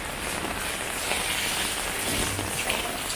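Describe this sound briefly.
Steady rain falling on a wet lane and nearby surfaces.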